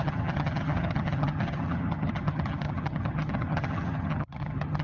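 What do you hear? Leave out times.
A fireworks display going off in a dense, continuous barrage of booming bursts and rapid crackling pops.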